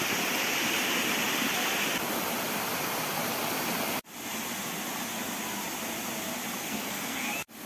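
Steady rush of flowing water. It cuts out sharply for a split second twice, about halfway through and near the end.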